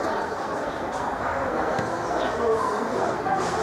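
Players and spectators calling out on a football pitch during play: a steady background of voices with a few short, sharp shouts, the loudest near the end.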